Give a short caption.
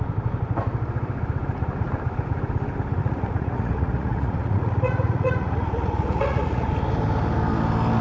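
Honda RS150R's 150 cc single-cylinder four-stroke engine running steadily under way, with road and wind rumble.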